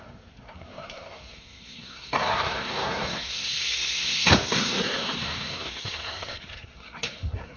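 A mountain bike passing close on a dirt-jump trail: its knobby tyres hiss on the dirt from about two seconds in, with one sharp thud of the landing near the middle, then the noise fades as it rides away. A few short clicks near the end.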